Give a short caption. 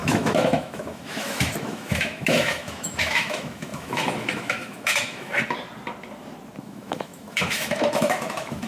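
Two dogs playing rough over a hard plastic ball toy: dog sounds mixed with scuffling and knocks of the toy, coming in irregular bursts.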